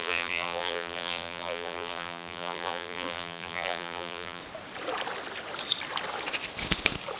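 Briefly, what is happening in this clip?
Gentle water lapping against the hull of a small boat.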